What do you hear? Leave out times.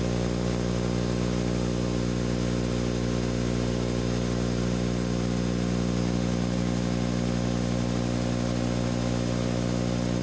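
A steady electrical hum and buzz with an even hiss, unchanging throughout: the background noise of a silent home-movie transfer.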